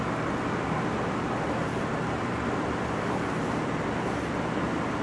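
Steady background rumble and hiss with a faint low hum, even throughout, with no distinct strokes or knocks standing out.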